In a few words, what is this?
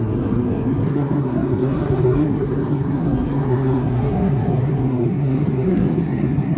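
race car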